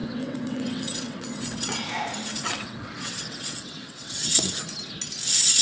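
Old rusty metal chain being handled, its links clicking and clinking, with a louder jangling rattle near the end as it is pulled up.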